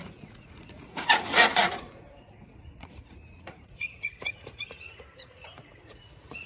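Birds calling: a loud squawking call about a second in, then a quick run of short, high chirps around four seconds in. A sharp click right at the start.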